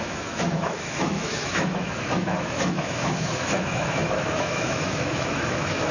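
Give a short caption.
Victorian Railways A2 class 4-6-0 steam locomotive moving slowly.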